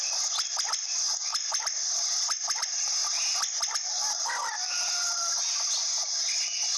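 Common quail calling in short repeated notes, over a steady high hiss and a rapid scatter of clicks.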